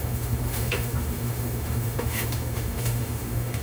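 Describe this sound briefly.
A knife scraping and tapping on a wooden cutting board as chopped vegetables are pushed off it into a bowl. The light scrapes and clicks are scattered irregularly over a steady low hum.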